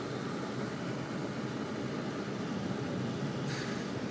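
Steady hum of a car driving slowly on a snow-covered road, heard from inside the cabin: engine and tyre noise. A brief hiss comes near the end.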